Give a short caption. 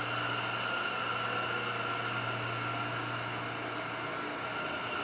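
New York City Subway train standing at the platform with a steady electrical hum and ventilation noise.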